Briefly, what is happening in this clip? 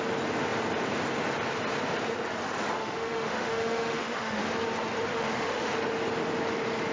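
Caterpillar 374F demolition excavator at work, its Cat C15 diesel engine and hydraulics running steadily under load. A whine comes and goes over a constant rush of noise.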